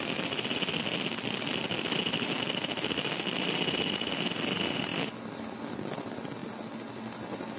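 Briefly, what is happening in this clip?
Laser engraving machine running while it etches lettering into a stone: a steady rushing of fans and air with several high, steady whines on top.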